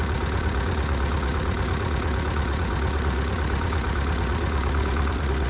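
Farm tractor engine idling steadily with an even, fast pulsing beat and no change in speed.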